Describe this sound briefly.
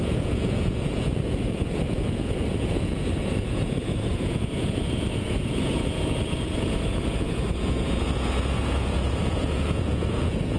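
Honda ST1300 motorcycle cruising on the open road: a steady rush of wind and road noise over the low drone of its V4 engine.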